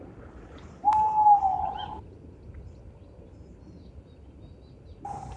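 Snowy owl giving one long call on a nearly steady pitch, about half a second in and lasting about a second, with a sharp click at its start. Another similar call begins near the end.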